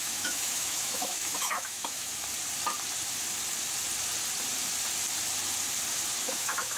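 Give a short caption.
Potato sticks deep-frying in hot oil in a pan: a steady, hissing sizzle with scattered small pops.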